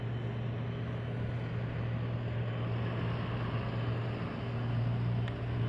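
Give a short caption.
Boeing 777-300ER's GE90 turbofans running at taxi power: a steady jet-engine drone with a low hum.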